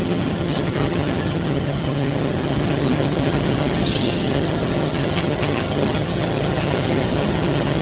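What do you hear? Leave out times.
Cabin sound of a 2002 Blue Bird CS transit bus under way, its Cummins ISC inline-six diesel and Allison B400R automatic transmission running.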